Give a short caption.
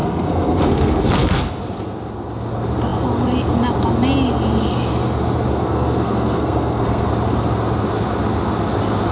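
Car running on the road, heard from inside the cabin.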